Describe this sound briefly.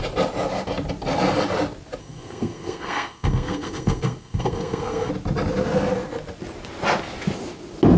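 Handling of polystyrene beehive box parts and a plastic wood-glue bottle: intermittent rubbing and scraping.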